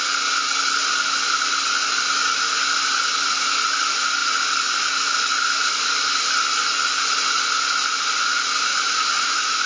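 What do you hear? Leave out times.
Kaeser ESD 441 SFC oil-injected rotary screw air compressor running on load, its motor at about 1680 rpm and pumping at about 11.8 bar. The sound is a loud, even rushing noise with a steady whine over it.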